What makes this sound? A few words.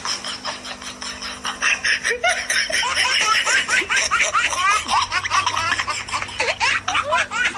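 laughter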